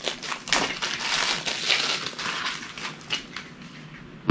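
Plastic shrink wrap crinkling as it is peeled and crumpled off a Funko Soda can, with a single sharp thump near the end.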